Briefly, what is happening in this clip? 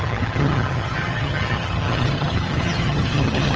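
A steady low engine hum that runs without a break, under a light haze of outdoor noise.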